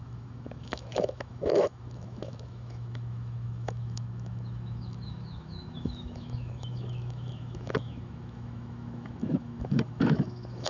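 A steady low hum with scattered clicks and taps, the sharpest about one and a half and seven and a half seconds in, and a faint run of high, falling chirps in the middle.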